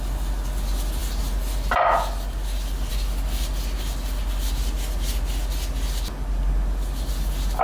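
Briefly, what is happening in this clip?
Kitchen knife slicing lemons thin on a wooden cutting board.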